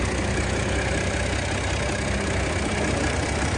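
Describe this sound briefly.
Doosan 140W wheeled excavator's diesel engine running steadily as it digs and loads soil.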